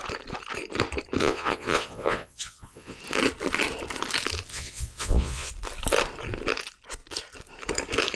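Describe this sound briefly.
Close-miked crunching and chewing of crispy deep-fried whole chicken, the crackly fried skin breaking between the teeth, with a few short pauses.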